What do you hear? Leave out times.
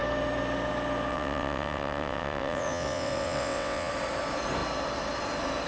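Hydraulics of an Epsilon Palfinger M12Z timber crane whining steadily over the running Scania R580 V8 truck engine as the crane loads pine logs.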